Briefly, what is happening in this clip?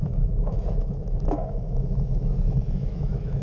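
Wind buffeting an outdoor microphone: a steady low rumble with no break.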